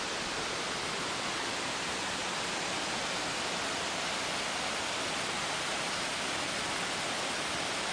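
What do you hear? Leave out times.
Waterfall with rushing water: a loud, steady, even noise that does not change.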